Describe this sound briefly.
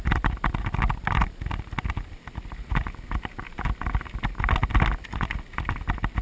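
Mountain bike ridden fast down rocky desert singletrack: wind buffeting the mount camera's microphone, with constant clicks and rattles from the bike and tyres over the stony dirt.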